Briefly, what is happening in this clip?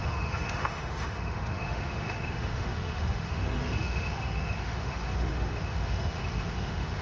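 Steady low rumble of outdoor background noise.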